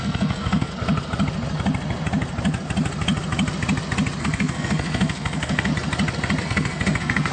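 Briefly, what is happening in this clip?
2003 Harley-Davidson FXDL Dyna Low Rider's Twin Cam 88 V-twin idling steadily through Screamin' Eagle exhaust, a fast, even run of deep exhaust pulses.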